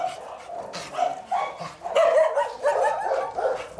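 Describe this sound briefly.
Several shelter dogs barking in their kennels.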